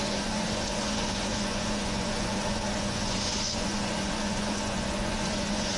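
Steady machine hum with a constant low tone, with a few faint brief rustles over it, the clearest about three and a half seconds in.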